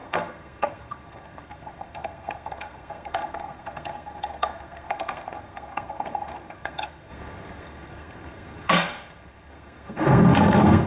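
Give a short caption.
Hands working on a Bosch POF 1400 ACE plunge router on a wooden workbench, taking screws out of its base: scattered light clicks and small metal knocks.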